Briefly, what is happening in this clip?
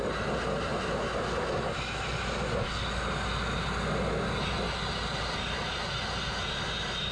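Grit-blasting nozzle running continuously: a loud, steady rush of compressed air and abrasive grit stripping rust and paint from steel. The tone of the rush shifts slightly now and then.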